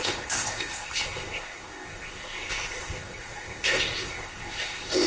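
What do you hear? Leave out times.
Small scissors snipping slits into a folded paper strip: a string of faint, sharp snips at irregular intervals, with pauses between bursts.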